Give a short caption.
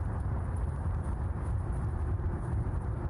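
Wind buffeting an outdoor microphone: a loud, steady low rumble.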